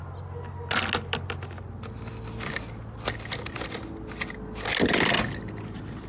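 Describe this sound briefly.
Plastic toy handling: a Lightning McQueen toy car being rolled and knocked about a plastic playset.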